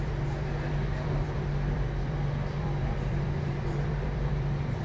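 Steady low hum and rumble inside a Singapore MRT Circle Line train car as it starts away from the station platform.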